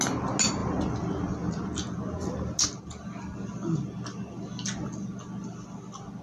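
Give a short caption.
Metal spoon and fork clinking and scraping against a plate as food is eaten, with about six sharp clinks.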